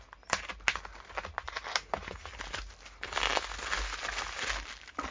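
Cardboard box being cut open and its paper packing crinkled as it is pulled out: scattered sharp clicks and scrapes at first, then from about three seconds in a denser rustle of crumpling paper.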